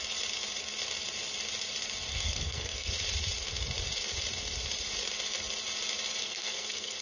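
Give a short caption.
Stick-welding (MMA) arc of a 2.5 mm Chem-Weld 7100 rutile-basic electrode crackling and sizzling steadily as it lays a butt weld; the arc burns stably along the joint.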